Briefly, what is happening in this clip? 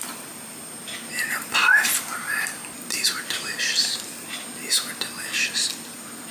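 A man whispering close to the microphone, breathy and hushed, in short phrases.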